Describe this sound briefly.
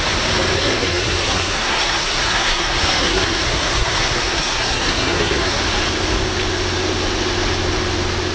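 Surf and open water rushing, with boat engines running under it.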